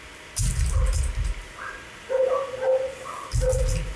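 Typing on a computer keyboard: a run of keystrokes, a pause, then another run near the end.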